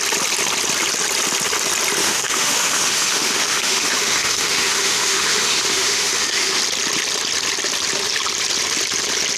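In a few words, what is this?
flowing water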